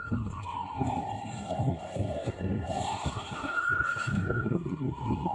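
An emergency vehicle siren wailing: it holds high, slides slowly down, sweeps back up about two and a half seconds in and slides down again. Steady low noise runs underneath.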